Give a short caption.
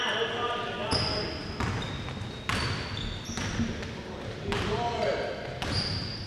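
Basketball play on a hardwood gym court.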